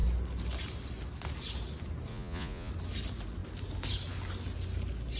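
Rose leaves rustling and snapping as they are plucked off a stem by hand; they are infected with powdery mildew. A bird chirps with short falling notes about once a second in the background.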